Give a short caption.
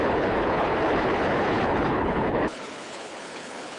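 Wind rushing past a wingsuit flyer's helmet camera in flight.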